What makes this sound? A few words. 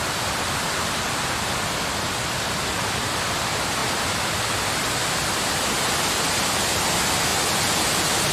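wind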